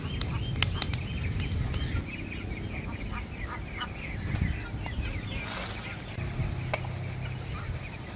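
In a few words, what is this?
wood fire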